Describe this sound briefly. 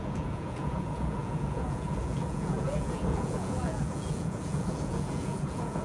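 SMRT C751B metro train heard from inside the carriage while running at speed.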